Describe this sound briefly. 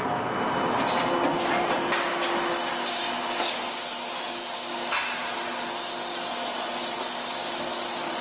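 C92K-50 KJ CNC hydraulic forging hammer working hot steel: a loud, steady rushing machine noise with several held whining tones, broken by a few sharp blows.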